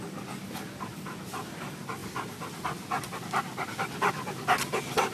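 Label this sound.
panting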